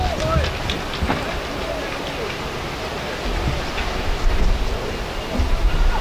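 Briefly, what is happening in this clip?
Distant calling and shouting from players and onlookers across an open football ground, with no clear words.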